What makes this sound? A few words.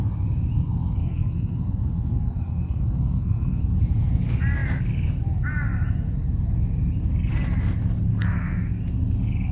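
insects and birds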